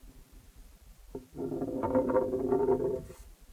wood ball rolling on 2x4 friction
Wooden balls rolling on a 2x4 plank.